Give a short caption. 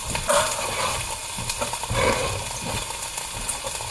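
Tosa nakiri knife chopping a carrot on a wooden cutting board.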